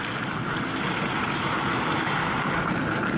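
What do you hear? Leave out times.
Steady rushing noise of a longboard rolling downhill on asphalt, wheel roar mixed with wind, growing gradually louder.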